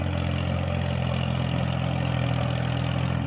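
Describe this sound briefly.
Low, steady engine drone like a tractor running at idle, its pitch stepping slightly a few times, with a few short higher-pitched sounds over it.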